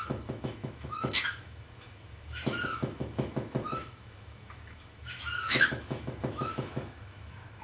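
Cockatiel chattering in four short bursts about three seconds apart, each a quick rattling run of clicks with short chirps.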